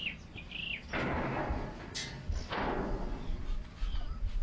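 Spray bottle of antibacterial solution hissing in two bursts, about a second in and just under three seconds in, onto a calf's scabby rain-scald patches. Birds chirp at the start, and a few dull knocks come from the steel cattle crush.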